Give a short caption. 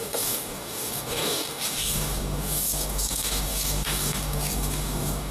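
Paper being worked by hand for origami: quick, irregular crisp crackles and rustles as it is folded and creased.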